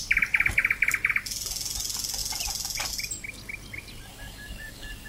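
A small bird chirping faintly in quick runs of short, evenly spaced notes, with a soft hiss in between, about one and a half seconds in.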